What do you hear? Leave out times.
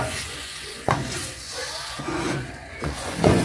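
Wooden spatula stirring and turning thick urad dal kali dough in a non-stick frying pan. A handful of irregular scrapes and soft knocks against the pan sound over a faint background.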